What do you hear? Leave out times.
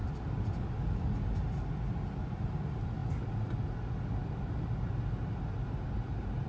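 Car driving, heard from inside the cabin.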